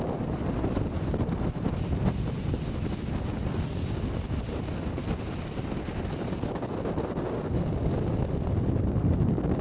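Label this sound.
wind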